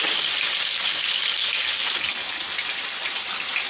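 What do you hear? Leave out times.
Masala-coated pomfret frying in hot oil in a pan.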